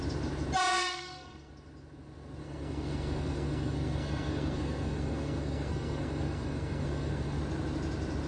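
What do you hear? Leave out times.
Alsthom diesel-electric locomotive running steadily at a standstill.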